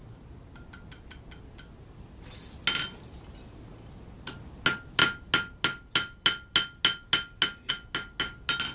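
Blacksmith's hand hammer striking hot iron on an anvil while forging a hook: light taps at first, two heavier blows about two and a half seconds in, then a steady run of about four blows a second, each with a ringing note from the anvil.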